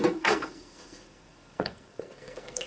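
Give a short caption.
A few knocks as a plastic part and a metal tin are handled and set down.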